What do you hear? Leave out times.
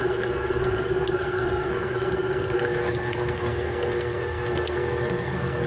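Tilt-head stand mixer with its paddle beater creaming butter and cream cheese, the motor and gears whining steadily.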